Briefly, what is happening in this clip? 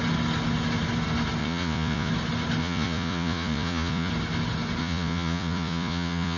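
John Deere T560i combine harvester and a John Deere tractor running together as the combine cuts wheat and unloads grain into the tractor's trailer: a steady engine drone with a strong low hum.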